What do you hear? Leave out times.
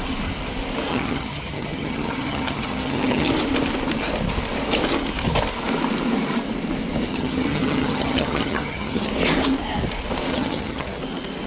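Trek Fuel EX 9.8 29 full-suspension mountain bike ridden down a wet trail: a steady rush of tyre and wind noise, with frequent clicks and knocks from the bike rattling over rough ground.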